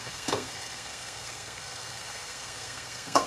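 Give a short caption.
Ground beef and green bell peppers sizzling in a stainless steel pan, with scattered knocks and clicks of containers and utensils as rice, seasonings and diced tomatoes go in.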